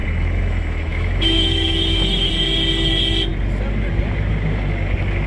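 Vehicle engine and rough-road rumble heard from inside the cab. A car horn sounds one steady blast of about two seconds, starting about a second in.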